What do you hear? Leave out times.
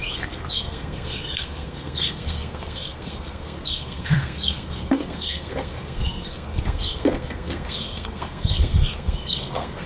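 Birdsong.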